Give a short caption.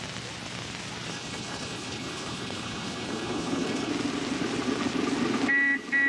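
School bus approaching, its engine growing louder.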